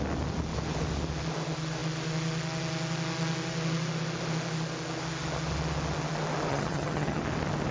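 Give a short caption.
Quadcopter in flight, heard from the GoPro on board: its four MultiStar 2212 brushless motors and 12-inch carbon-fibre propellers give a steady pitched drone, with wind rushing over the microphone.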